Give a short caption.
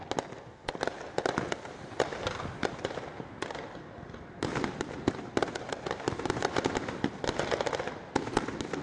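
Fireworks display.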